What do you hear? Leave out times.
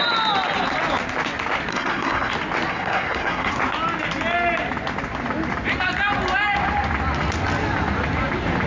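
Players and spectators shouting and cheering over a goal, with scattered clapping.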